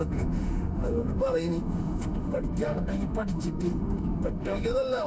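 A person's voice over the steady road and engine rumble of a car cruising on a highway, heard from inside the cabin. Near the end the voice holds a wavering note.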